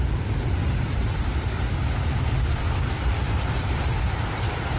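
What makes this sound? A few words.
fountain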